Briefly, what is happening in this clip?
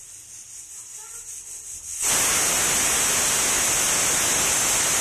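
Stovetop pressure cooker whistling.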